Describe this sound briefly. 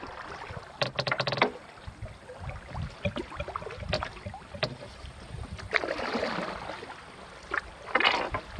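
Paddling a canoe: paddle strokes swishing and splashing in the water at an irregular pace, with scattered sharp knocks and clicks on the boat.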